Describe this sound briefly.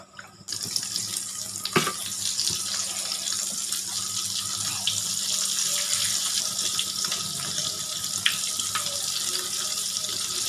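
Batter-coated chicken pieces deep-frying in hot oil in an iron wok.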